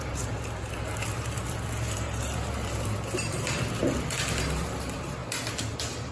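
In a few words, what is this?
candy in glass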